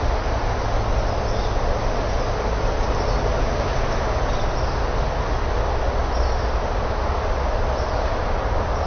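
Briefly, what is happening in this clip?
Steady outdoor background noise on a webcam microphone: a low rumble under an even hiss.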